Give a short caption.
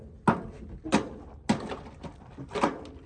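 Ice on a frozen water trough being broken with repeated hard blows from a tool.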